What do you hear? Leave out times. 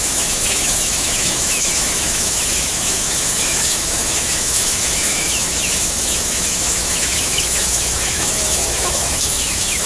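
Steady backyard ambience: a constant high-pitched hiss, with a few faint short chirps scattered through it.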